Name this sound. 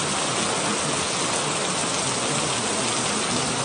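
rain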